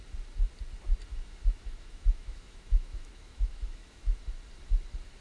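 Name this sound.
wind noise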